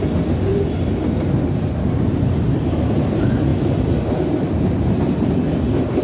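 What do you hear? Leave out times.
A CSX freight train's autorack cars rolling past at close range: a steady rumble of steel wheels on the rails.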